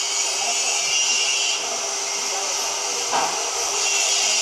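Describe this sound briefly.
Oxy-fuel cutting torch on a CNC gantry cutting machine, hissing steadily as it burns through thick steel plate, with a faint steady hum underneath.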